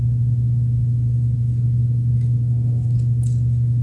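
Steady low-pitched hum, unchanging throughout, with a faint brief rustle about three and a half seconds in.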